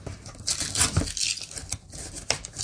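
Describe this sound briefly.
Cardboard box being pried open by hand.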